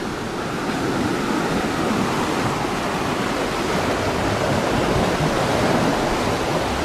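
Water rushing through a stone-walled diversion canal, a steady loud rush that grows louder over the first couple of seconds and then holds.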